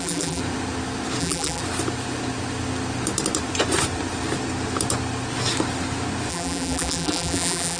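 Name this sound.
clicks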